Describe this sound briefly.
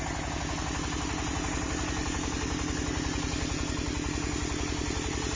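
Engine-driven portable bandsaw sawmill running steadily, with a loud high hiss over the engine.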